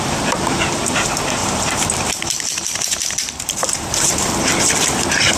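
Sounds of a corgi, with a quick run of sharp clicks and snaps a little past halfway.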